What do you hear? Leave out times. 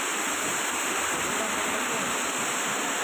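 Very heavy rain pouring down on a road and pavement: a loud, steady hiss with no breaks.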